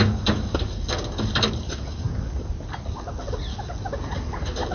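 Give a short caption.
Northern bobwhite quail calling softly with low coos while pecking and scratching at seed and hay, heard as scattered faint taps and rustles at an irregular pace.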